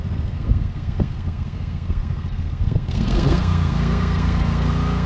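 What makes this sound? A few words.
lawn mower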